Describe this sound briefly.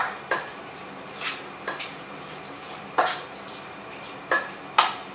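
Metal spoon clinking against a stainless steel bowl while stirring pieces of soya chaap in garlic oil: irregular sharp clinks.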